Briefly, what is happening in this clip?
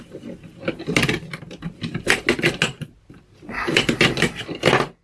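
A bike rack's lock knob being unscrewed by hand: rapid clicking and rattling in several short runs.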